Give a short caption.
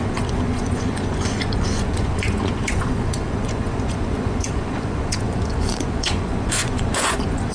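Eating sounds.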